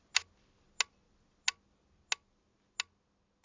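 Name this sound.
metronome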